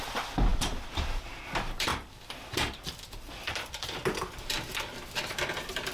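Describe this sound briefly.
Hammering on wood. First come scattered knocks as wood is handled.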